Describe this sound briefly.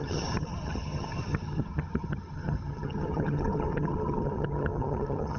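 Underwater noise heard through an action camera's waterproof housing on a scuba dive.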